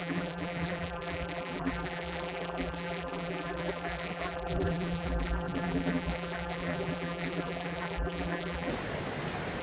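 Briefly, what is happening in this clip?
Steady heavy rainfall with rolls of thunder.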